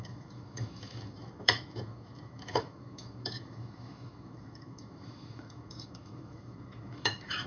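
Metal fork and spoon clinking and scraping against a ceramic plate while scooping rice, a scattered run of sharp clinks, the loudest about a second in and another cluster near the end, over a steady low hum.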